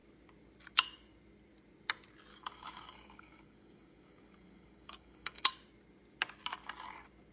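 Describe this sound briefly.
A glass mixing bowl clinking as oatmeal batter is scraped out of it into a baking dish.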